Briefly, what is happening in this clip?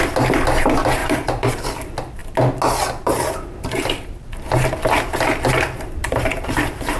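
A hand mixing thick, still-lumpy flour batter in a metal bowl: irregular wet squelches and clicks.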